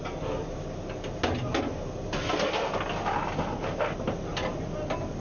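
Metal clanks and knocks in the cab of a Henschel D h2t steam tank locomotive as the firebox door latch and lever are worked and the door is swung open, over a steady hiss of steam. The sharpest clank comes about one and a half seconds in, with more knocks near the end.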